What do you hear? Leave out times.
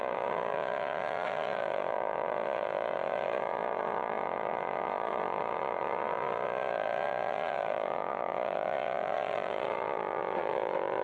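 Backpack brush cutter's small petrol engine running at high speed while trimming grass, its pitch wavering up and down as the cutting head meets the grass.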